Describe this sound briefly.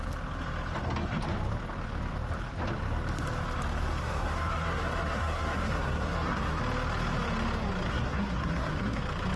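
Heavy diesel earthmoving machine working: the engine runs steadily under changing load, with a higher whine and scattered sharp metallic knocks.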